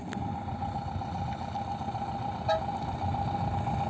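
Volkswagen box truck's engine running low as it approaches slowly, with a steady high-pitched tone throughout and one short, sharp toot about two-thirds of the way in, the loudest sound.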